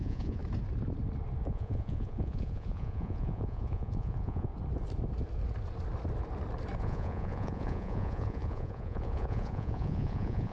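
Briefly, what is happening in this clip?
Wind buffeting the microphone and mountain bike tyres rolling over a dirt trail, with brief knocks and rattles from the bike over bumps.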